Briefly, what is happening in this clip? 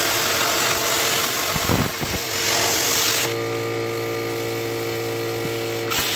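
MIG welding arc crackling and hissing in long continuous runs.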